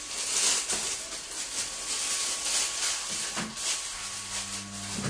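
Handling noise from a handheld camera carried through a room: hiss and rustling with a few soft knocks, over a steady low electrical hum that gets louder about four seconds in.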